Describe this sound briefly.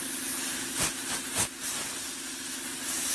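Compressed-air blow gun hissing as it blows sanding dust off the tank surface.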